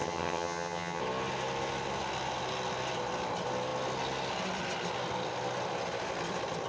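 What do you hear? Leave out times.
Small moped engine running under way, its note rising and falling as the throttle is worked.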